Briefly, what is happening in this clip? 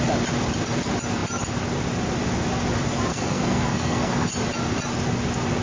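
Steady hiss of bean sprouts and beef sizzling and steaming on a hot teppanyaki griddle.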